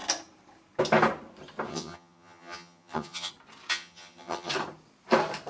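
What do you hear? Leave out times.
Aluminium parts clacking and knocking against each other and the wooden table as T-slot aluminium extrusions and a bearing-plate assembly are handled and fitted together. The knocks are irregular.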